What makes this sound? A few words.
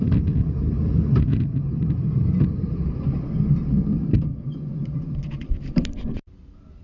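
train carriages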